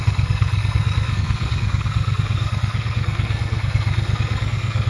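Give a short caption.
Triumph Bonneville T100's parallel-twin engine idling steadily, with no revving.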